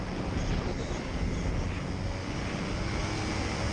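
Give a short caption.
Paramotor's engine and propeller running steadily in flight at a constant drone, with rushing air.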